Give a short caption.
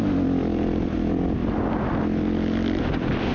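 KTM dirt bike engine running under way, its pitch rising and falling with the throttle.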